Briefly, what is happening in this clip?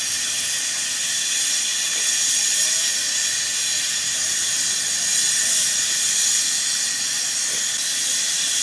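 Narrow-gauge steam locomotive standing at rest with steam hissing steadily and loudly.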